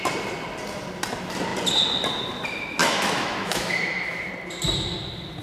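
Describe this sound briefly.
Badminton rackets striking shuttlecocks in rallies on several courts at once.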